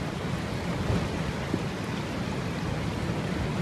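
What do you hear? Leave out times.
Ocean surf and seawater washing over a boulder seawall and flowing across a flooded street during a high tide.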